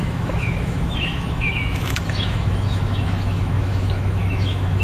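Small birds chirping in short, scattered calls over a steady low hum, with a single sharp click about two seconds in.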